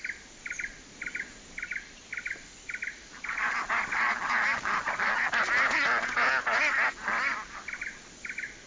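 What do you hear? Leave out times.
Rice-field nature ambience.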